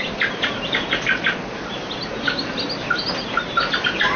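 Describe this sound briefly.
Baby chicks peeping: quick runs of short, high cheeps.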